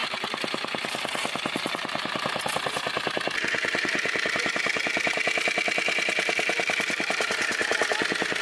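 Motorised construction machine hammering in a fast, even rhythm, with a higher steady whine joining about three and a half seconds in.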